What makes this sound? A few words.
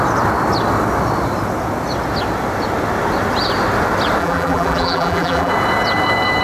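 level crossing bell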